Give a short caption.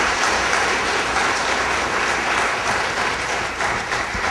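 Congregation applauding in a church hall.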